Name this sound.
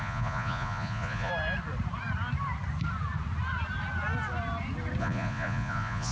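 bird flock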